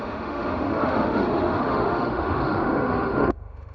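Jet aircraft flying over in formation, a large multi-engine jet with two fighter jets, their engine noise loud and steady; it cuts off abruptly near the end, leaving a much quieter background.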